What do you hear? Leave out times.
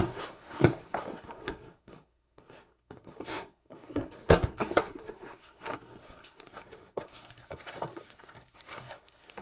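Cardboard camera box being opened and unpacked.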